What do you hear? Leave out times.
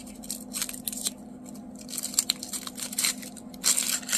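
Paper wrapping being peeled and torn off a handmade watercolour half pan, with crinkling and scattered small clicks.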